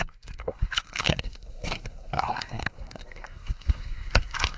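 Choppy sea water splashing and sloshing around a GoPro camera held at the surface and dipping under, a run of short sharp splashes over a low rumble.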